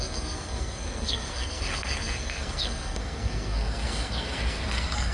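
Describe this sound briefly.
Cricket-like insects calling: a fast, even, high pulsing.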